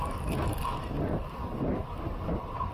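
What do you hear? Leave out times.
Wind buffeting the microphone and road bike tyres rolling on asphalt while riding, a steady rushing noise that swells unevenly, with scattered short clicks and knocks.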